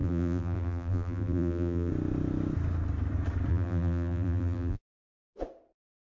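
Motorcycle engine running while being ridden, its pitch rising and falling, with clatter. It cuts off abruptly about four and a half seconds in, followed by one brief faint sound.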